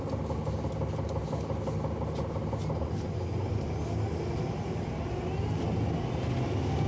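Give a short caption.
The Cummins ISL9 inline-six diesel of a 2009 NABI 40-SFW transit bus, heard from on board, running, with its ZF Ecomat six-speed automatic whining in rising and falling pitches as the bus gets under way.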